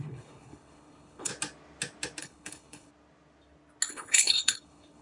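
A wooden pull-out spice drawer slides open with a short low rumble. Several light clicks follow as glass jars are handled. Near the end comes a louder burst of clinking, a metal spoon knocking against a glass spice jar.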